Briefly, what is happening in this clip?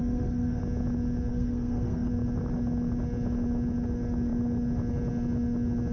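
Sonicmodell Binary's twin 2212 KV1100 brushless motors with APC 8x6 propellers, heard from on board in cruise flight. They give a steady, unchanging drone over a rush of wind on the microphone.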